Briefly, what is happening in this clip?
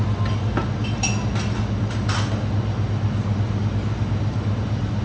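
Steady low drone of a commercial kitchen exhaust hood, with a few light clinks and knocks of knives and utensils on a steel counter and cutting boards.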